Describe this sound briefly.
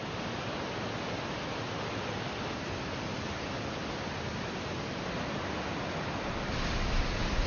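Glacial meltwater torrent rushing and falling through a narrow rock gorge: a loud, steady water noise whose level jumps up and down abruptly a few times.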